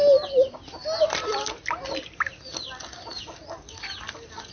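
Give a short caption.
Chickens clucking.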